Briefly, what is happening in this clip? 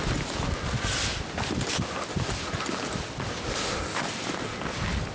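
Footsteps walking down a dirt trail scattered with leaves and small stones, in irregular crunching steps.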